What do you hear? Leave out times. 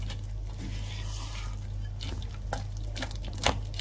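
A silicone spatula beating and scraping soft cream cheese and icing sugar in a glass bowl: faint squishing.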